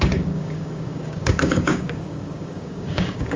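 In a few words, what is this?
keyboard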